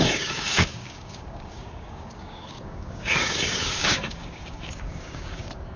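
PVC clam gun working in wet tidal mud: two short, wet sucking rushes about three seconds apart as the tube is worked and pulled up with its core of mud.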